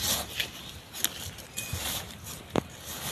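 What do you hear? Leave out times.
A small metal hand tool scraping and stabbing into loose soil, with irregular crunches and clicks as earth is loosened and scooped out of a small planting hole.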